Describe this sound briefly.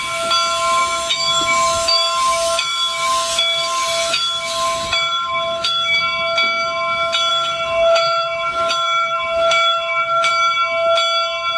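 Steam whistle of the Union Pacific No. 119 replica 4-4-0 locomotive: a short blast.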